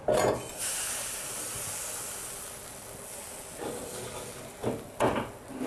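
Pancake batter sizzling in a hot oiled frying pan as it is ladled in: a hiss that starts about half a second in and slowly fades. A few brief sharper sounds come near the end, the loudest about four and a half seconds in.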